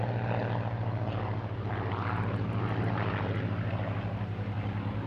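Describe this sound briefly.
Propeller-driven fighter's Rolls-Royce Merlin V12 piston engine running at display power on a low pass, a steady throaty drone.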